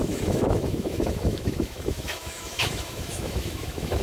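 Low, uneven rumble of a utility cart driving away over paving, mixed with wind buffeting the microphone; two short clicks sound a little past halfway.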